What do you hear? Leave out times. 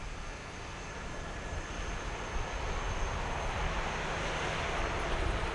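Airbus A330-200's Pratt & Whitney PW4000 turbofans running at low taxi power.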